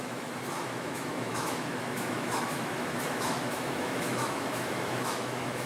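Steady machinery and fan drone of electroplating-shop equipment, with a constant low hum underneath and faint irregular clicks.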